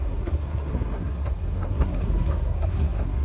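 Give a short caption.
Steady low rumble of a truck's engine and road noise heard inside the cab while driving, with faint regular ticks over it.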